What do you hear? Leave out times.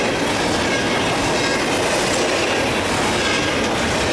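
Double-stack intermodal freight train rolling past: steady rumble and clatter of the well cars' wheels on the rails.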